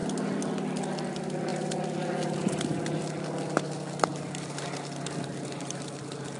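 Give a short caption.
An engine running with a steady hum that slowly fades away, with scattered sharp crackles over it, typical of burning grass.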